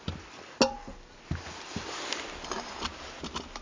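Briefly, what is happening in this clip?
Clinks and taps of a metal cook pot and canister camp stove being handled.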